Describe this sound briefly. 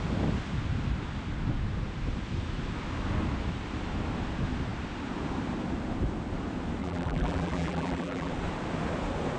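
Sea surf washing onto a rocky shore, with wind rumbling on the microphone throughout.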